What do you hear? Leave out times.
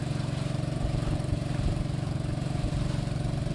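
Small wooden river boat's motor running steadily at cruising speed, a constant even drone.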